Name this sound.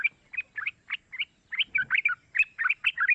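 bulbul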